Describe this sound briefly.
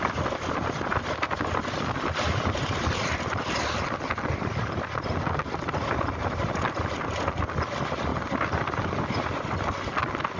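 Wind rushing over the microphone and the running of a motor scooter's engine and tyres during a ride at road speed, a steady unbroken noise.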